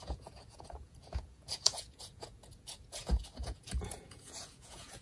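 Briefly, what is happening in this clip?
Glue stick rubbed back and forth across paper: dry scratchy strokes with small clicks and taps against the table.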